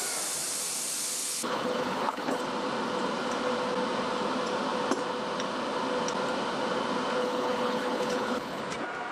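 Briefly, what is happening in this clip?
Metal lathe work in short edits.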